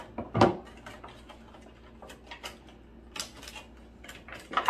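Hard plastic packaging and plastic bags being handled: a few light clicks and knocks with some rustling, the sharpest click about half a second in and a quick cluster of clicks around three and a half seconds.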